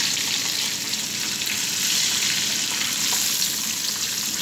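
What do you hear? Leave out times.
Breaded chicken pieces frying in hot oil in a pan, a steady sizzle with dense, fine crackling.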